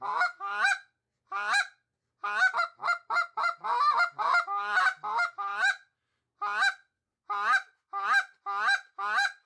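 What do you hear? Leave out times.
Canada goose call blown by hand in a long run of buzz clucks: short, buzzy, high-pitched clucks made with air pressure and no voice, the cupped hand opened to let the sound out. Some clucks come singly and some in quick doubles and triples.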